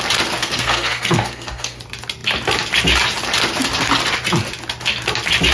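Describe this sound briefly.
Playing cards being shuffled and flicked.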